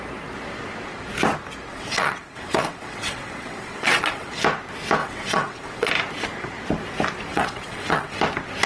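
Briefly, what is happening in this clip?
Kitchen knife cutting through a Korean zucchini and knocking on a wooden cutting board.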